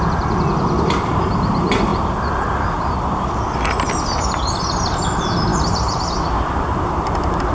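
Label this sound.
bird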